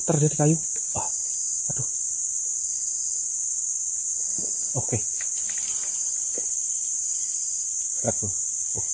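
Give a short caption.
A steady chorus of forest insects: a continuous high-pitched buzz in two pitches that holds unchanged throughout.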